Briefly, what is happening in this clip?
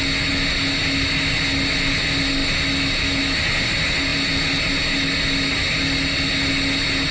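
Steady drone of a 10-inch FPV quadcopter's motors and propellers in flight, under an even hiss, with a low hum that drops out briefly now and then.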